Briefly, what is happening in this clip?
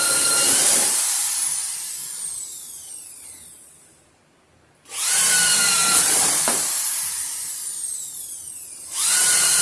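Corded electric drill boring holes through wooden wall studs: three bursts of high motor whine, each winding down with a falling pitch after the trigger is let go.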